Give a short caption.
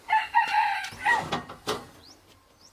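Scattered clicks and knocks of metal tool parts being handled and fitted, as a chainsaw bar attachment is mounted on an angle grinder.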